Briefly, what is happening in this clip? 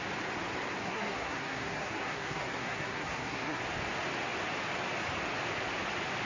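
Heavy downpour.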